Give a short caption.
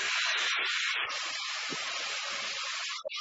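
A steady hiss that starts abruptly.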